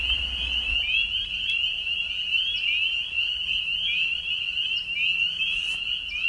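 A steady, high-pitched animal chorus: many fast, overlapping trills running without a break.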